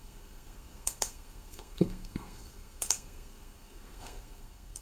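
Computer mouse clicking a few times, mostly in quick pairs, with a duller thump about two seconds in.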